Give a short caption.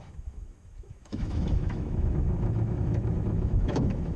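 A few knocks and clunks from a small tiller outboard motor on an aluminum fishing boat as it is being started.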